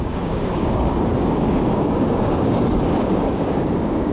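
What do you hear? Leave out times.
Ocean surf breaking and washing up a sandy beach, with wind buffeting the microphone.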